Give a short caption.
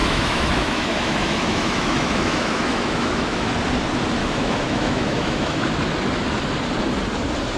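Water rushing steadily down a small rocky cascade into a pool.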